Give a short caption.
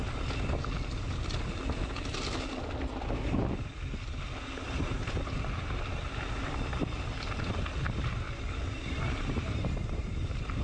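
Ibis Ripley V4 mountain bike rolling along a dirt and rock trail, heard from an action camera riding with it: wind buffeting the microphone over the rumble of the tyres, with rapid clicks and rattles from the bike on rough ground.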